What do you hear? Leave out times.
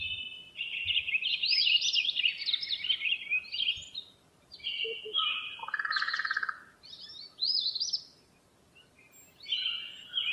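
Songbirds chirping and trilling in many short, overlapping calls.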